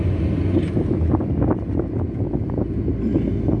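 Car driving along a road, heard from inside the cabin: a steady low rumble of engine and tyres on the road.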